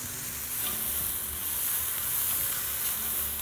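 Chopped vegetables (celery, leeks, garlic) sizzling in olive oil in a pan on the stove, with a single light click just after the start. The sizzle grows a little louder near the end.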